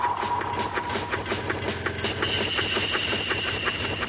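Fast, even clicking, about six clicks a second, under a held high tone that steps up to a higher one about halfway through.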